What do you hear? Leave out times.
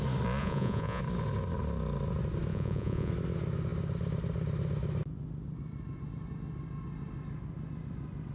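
Several sport motorcycles idling and revving close by, their engine pitch rising and falling with repeated blips of the throttle.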